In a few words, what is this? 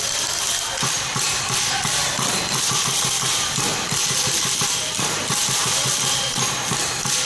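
sticks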